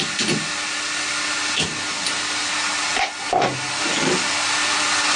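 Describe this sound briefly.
Colchester lathe winding down after boring brass, its machinery humming steadily, with sharp metallic clicks and knocks at intervals as the chuck is stopped and the brass workpiece is taken out.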